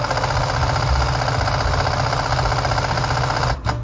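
Olympus OM-D E-M1 Mark III mechanical shutter firing a continuous high-speed burst, a rapid, even clicking of about fifteen shots a second. Shortly before the end the clicking stops abruptly: the camera's buffer has filled with raw+JPEG frames, after about four seconds.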